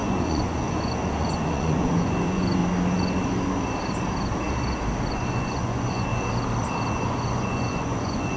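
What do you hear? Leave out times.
Night insects, crickets among them, chirping steadily in fast high-pitched pulses over a low rumble.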